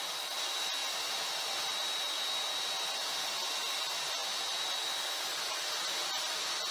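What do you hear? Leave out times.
Bosch belt sander running at full speed with a steady high whine as a small wooden numeral is sanded against its belt.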